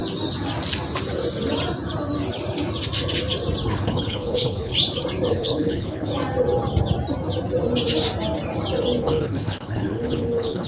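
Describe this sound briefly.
Birds calling.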